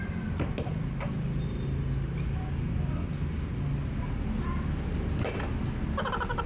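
Loaded barbell clinking during sumo deadlift reps, with a few sharp clicks early on. Near the end, as the bar comes down, there is a rapid rattle lasting about a second, the loudest sound. A steady low hum runs underneath.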